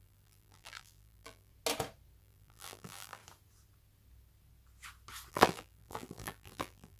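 Hands handling a thin clear plastic cutting template and a paper user-manual booklet: irregular rustles, taps and crinkles, the loudest about five and a half seconds in.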